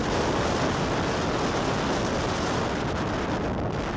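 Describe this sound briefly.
Very strong wind buffeting the camera's microphone: a loud, steady rush of noise.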